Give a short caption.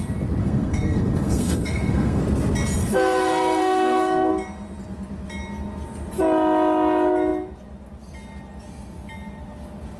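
The multi-note air horn of Union Pacific GE C44AC 6266, leading a freight train, sounds for a grade crossing: the tail of one blast.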